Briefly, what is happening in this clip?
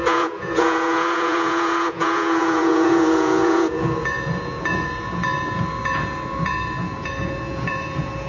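Steam locomotive No. 475, a 4-8-0, working past with a passenger train, its exhaust beating steadily.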